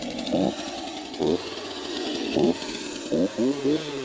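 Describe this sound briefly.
Stihl MS231 C-BE chainsaw's two-stroke engine running and being revved again and again, about a dozen times.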